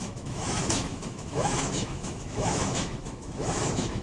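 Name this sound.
die cutting machine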